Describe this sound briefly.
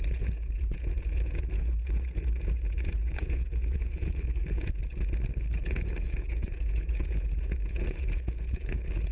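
Heavy wind buffeting and trail rumble from a mountain bike descending a gravel trail, picked up by a bike- or body-mounted GoPro: a steady loud low rumble with tyre and frame rattle.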